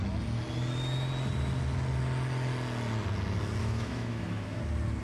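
Farm tractor engine running hard at high revs. Its pitch holds steady, dips a little about three seconds in, then picks up again.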